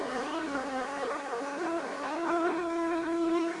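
NASCAR stock car V8 engines droning steadily on the broadcast track audio, a single-pitch hum that grows a little louder toward the end.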